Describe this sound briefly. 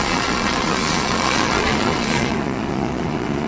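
Large PTO-driven circular buzz saw, powered by a Willys Jeep's engine, cutting wood. The engine and spinning blade run steadily.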